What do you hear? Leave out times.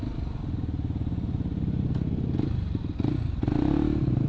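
Yamaha WR155R's single-cylinder engine running as the bike is ridden, heard close up from the rider's helmet camera.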